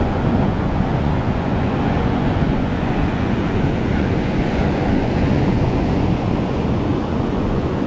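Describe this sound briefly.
Surf breaking and washing up a sandy beach.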